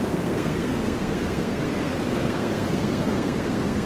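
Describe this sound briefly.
Ocean surf breaking on a sandy beach: a steady, even wash of waves.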